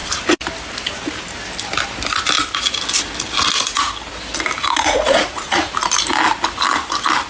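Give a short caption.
Hard ice cubes bitten and chewed: a steady run of sharp crunches and cracking as the ice breaks between the teeth.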